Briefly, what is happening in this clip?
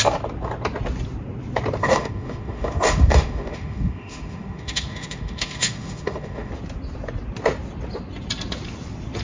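Scattered light clicks and knocks of a planked wall sign being pressed and shifted on plastic siding hooks against vinyl siding.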